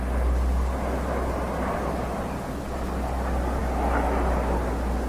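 Nine BAE Hawk T1 jets flying over in formation: a steady, even jet roar with a deep rumble underneath.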